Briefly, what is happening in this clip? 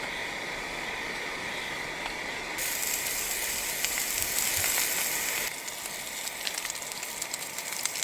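Camping stove hissing steadily under a hot non-stick frying pan.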